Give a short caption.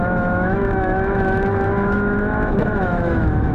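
Toyota Corolla FX-GTi rally car's four-cylinder engine at full throttle, heard from inside the cabin.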